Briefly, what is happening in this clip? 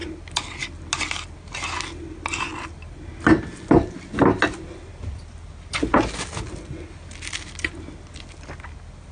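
Crumbly homemade chocolate handled on a plate covered in cling film: plastic wrap crinkling and scattered taps and scrapes of a spoon and spatula.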